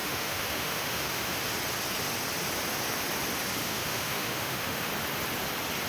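Loud, steady hiss of a steam cleaner's jet blasting from its brass nozzle onto a motorcycle's plastic windscreen to lift off the protective film.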